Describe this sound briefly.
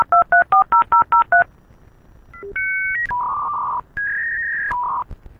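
Dial-up modem connecting: a short steady phone dial tone, a quick run of about a dozen touch-tone dialing beeps.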